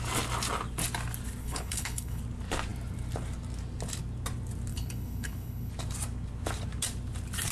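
A person getting up off cardboard on a garage floor and moving about: scattered light clicks and rustles, with one sharper click about seven seconds in, over a steady low hum.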